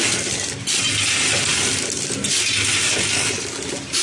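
Automatic popcorn packaging machine running, with a continuous crisp rattle of popcorn. A sharper, louder burst comes twice, about every second and a half to two seconds, in step with the machine's cycle.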